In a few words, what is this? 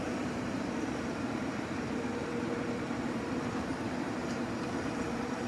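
car engine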